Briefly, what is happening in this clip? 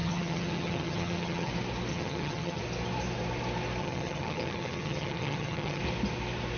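Aquarium water and filtration running: a steady wash of trickling, bubbling water over a constant low electrical hum from the pump.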